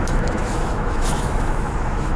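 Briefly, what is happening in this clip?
Steady rushing noise of a flowing river, with wind buffeting the microphone and a few faint clicks.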